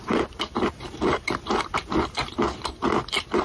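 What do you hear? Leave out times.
Close-up chewing of soaked chalk chunks, with a metal spoon scraping the ceramic bowl; a dense run of wet clicks and crunches.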